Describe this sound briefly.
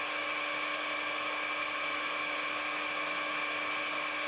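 Drill press running steadily, drilling into a bolt clamped in a machine vise, with a constant whine at several pitches.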